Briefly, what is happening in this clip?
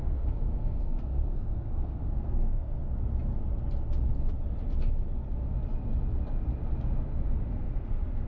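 VDL city bus driving through town streets, heard from inside the driver's cab: a steady low rumble of engine and tyres, with scattered clicks and rattles throughout.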